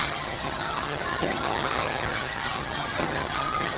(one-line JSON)
{"title": "鳳山工協市場, Kaohsiung City - Walking in the traditional market", "date": "2018-03-30 09:43:00", "description": "Walking in the traditional market", "latitude": "22.63", "longitude": "120.37", "altitude": "18", "timezone": "Asia/Taipei"}